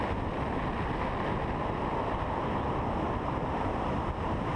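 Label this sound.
wind noise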